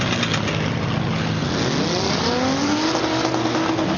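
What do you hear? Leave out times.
Several demolition derby cars' engines revving hard at once, pitch climbing and dropping again and again as the drivers push against each other.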